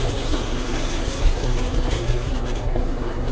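A wide 2½-inch paint brush scrubbing and swirling over a canvas, blending wet oil paint: a steady soft scratchy rubbing.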